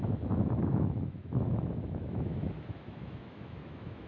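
Wind buffeting the phone's microphone: a loud, uneven, gusty rumble that eases off in the second half.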